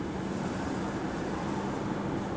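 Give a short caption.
Steady engine and road noise of a car being driven along a city street, heard from inside the cabin.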